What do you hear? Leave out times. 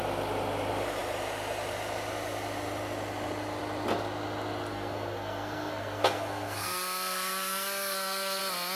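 Skid steer loader's engine running steadily while it carries a stack of lumber slabs on its forks.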